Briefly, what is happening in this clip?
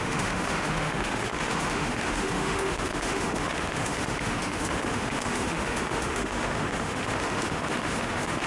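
Steady rain falling on wet pavement and stone steps, a dense patter of small drop ticks.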